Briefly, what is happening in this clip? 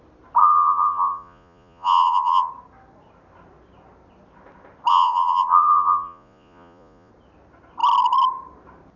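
Caged zebra dove (perkutut) cooing.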